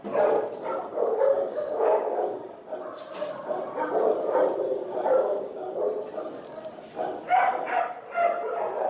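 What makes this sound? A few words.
dogs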